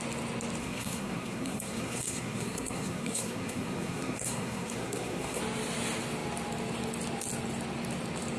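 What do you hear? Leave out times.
A tortoise biting and tearing arugula leaves: faint, scattered crisp clicks and crunches.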